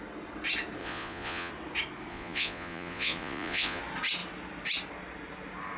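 Barn swallow giving a series of about eight short, sharp chirps, roughly two a second, growing louder toward the end.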